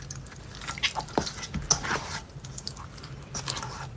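Hands squishing and rubbing a wet chermoula spice paste into a whole fish in a stainless steel bowl: faint, irregular squelching and crackling, with one sharper click about two seconds in.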